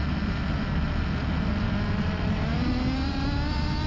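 Tiny 3.5 cc two-stroke nitro model engine driving a bicycle at full throttle, a high engine whine that climbs in pitch about two and a half seconds in as it revs up and the bike gathers speed.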